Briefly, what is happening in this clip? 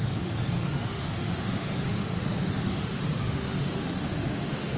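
Road traffic crossing an open railway level crossing: motorcycle and lorry engines running as they pass close by, a steady low rumble.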